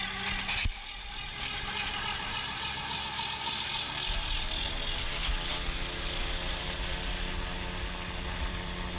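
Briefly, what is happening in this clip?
Gyroplane engine idling steadily.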